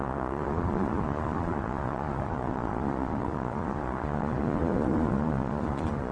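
Steady rumble of an Airbus A380's four jet engines as the airliner touches down and rolls out along the runway, swelling slightly about four and a half seconds in.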